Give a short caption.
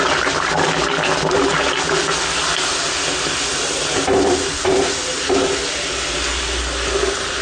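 Bhatura dough deep-frying in hot oil in a steel kadai.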